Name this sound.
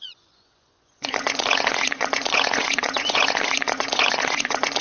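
shovel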